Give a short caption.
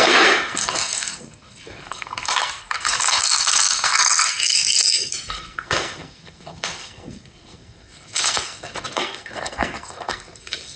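Hands handling small plastic containers over a glass bowl: scattered clicks and knocks with short rustling scrapes.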